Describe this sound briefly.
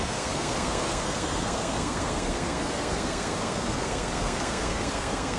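Ocean surf breaking on a beach: a steady, even rush of waves with no distinct swells from one wave to the next.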